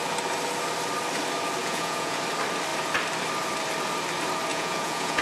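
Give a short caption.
Carton folder-gluer machine running steadily, a loud continuous machine noise from its belts and rollers feeding carton blanks through.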